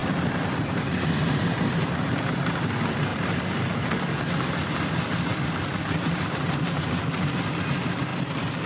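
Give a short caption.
Long freight train rolling steadily past: a continuous low rumble and rush of wheels on rail as hopper, tank and box cars go by, with rain falling.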